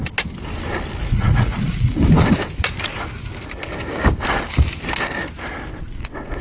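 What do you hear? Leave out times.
Mountain bike rolling over a leaf-covered dirt trail: a constant metallic rattle and clicking from the bike.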